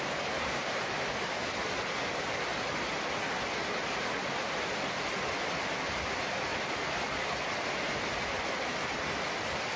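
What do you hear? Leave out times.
Heavy rain drumming steadily on a corrugated metal roof and spilling off its eaves.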